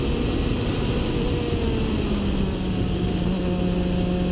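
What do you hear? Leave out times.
Norma M20F sports prototype's engine pulling hard through the gears, heard from inside the open cockpit with wind noise.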